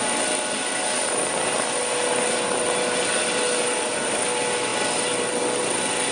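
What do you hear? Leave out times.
Airbus Helicopters H135 (EC135 T3H) twin-turbine helicopter lifting off and climbing away overhead.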